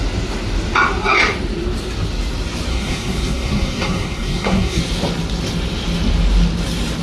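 Sliced red onion sizzling in a stainless steel frying pan as it is sautéed and stirred with a silicone spatula. Two brief loud scraping clatters come about a second in, then a few lighter taps of the utensil on the pan.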